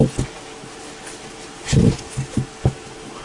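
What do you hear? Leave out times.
Scattered light knocks and clicks of hard objects being handled.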